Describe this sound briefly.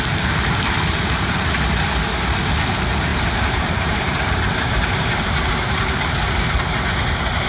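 Claas Lexion 770 tracked combine harvester running steadily while cutting and threshing maize with its corn header. Its engine and machinery make a continuous loud noise.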